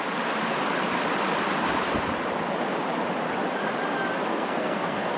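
A rain-swollen creek rushing steadily, a continuous even rush of running water.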